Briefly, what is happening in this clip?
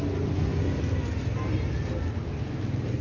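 Small plastic bags of fishing lures crinkling as they are handled and opened, over a steady low rumble.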